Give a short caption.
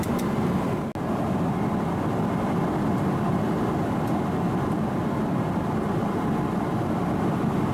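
Steady cabin noise inside a Boeing 777-300ER in flight: a constant rush of airflow and engine noise.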